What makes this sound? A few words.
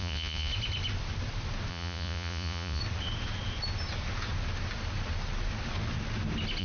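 bird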